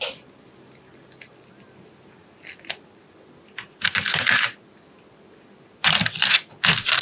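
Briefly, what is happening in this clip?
Small plastic action-figure parts clicking and tapping.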